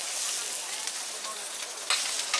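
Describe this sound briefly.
Egg fried rice and greens stir-frying in a wok over a gas burner: a steady sizzle.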